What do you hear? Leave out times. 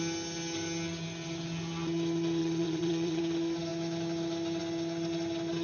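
Makera Carvera Air desktop CNC milling 3 mm mild steel with a 1/8-inch carbide flat end mill at a very shallow 0.05 mm step down: a steady hum with two low notes.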